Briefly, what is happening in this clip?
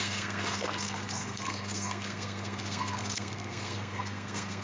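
Blue painter's masking tape being handled, pressed down and trimmed with a hobby knife on a cast-iron lathe bed: small scratching and tapping sounds with a few sharp clicks.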